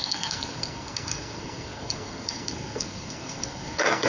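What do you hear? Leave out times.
A metal spoon stirring ice cubes, mint and lime in a tall glass.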